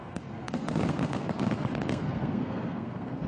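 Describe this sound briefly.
Fireworks display: a dense, continuous barrage of shells bursting and crackling, with low booms underneath and several sharp bangs standing out.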